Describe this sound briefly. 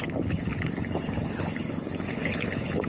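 Water slapping against a small wooden outrigger boat's hull.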